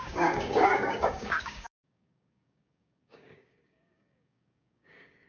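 A person's raised, excited voice without clear words, cut off abruptly about one and a half seconds in. Then near silence, broken by two faint, brief sounds.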